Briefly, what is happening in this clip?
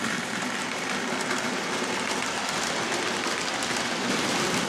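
OO gauge model trains running on the track, a steady mechanical running sound of small electric motors and wheels on rail.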